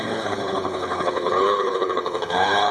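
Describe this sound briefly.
Small engine of an Arctic Cat 50 youth ATV revving up and down under repeated throttle bursts as it is ridden, its pitch rising sharply several times.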